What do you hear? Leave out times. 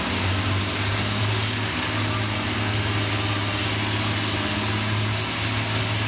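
Antique farm tractor's engine running steadily under load at a nearly constant pitch as it pulls a weight-transfer sled at low speed.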